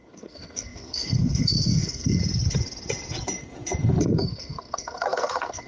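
Motor oil glugging from a plastic quart bottle down a flexible funnel into the mower engine's oil filler, in a longer spell about a second in and a shorter one near four seconds.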